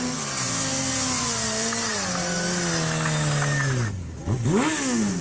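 Sport motorcycle engine held at high revs during a burnout, the rear tyre spinning on asphalt with a steady hiss. The revs sag slowly over several seconds, cut briefly, and then a quick throttle blip sweeps up and back down near the end.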